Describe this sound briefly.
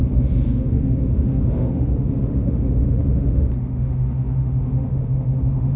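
Steady car road noise heard from inside the cabin while driving: tyres and engine giving a constant low rumble.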